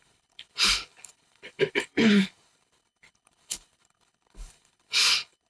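A person's breaths and sighs, faint and close, the loudest about midway, with a few small clicks between them.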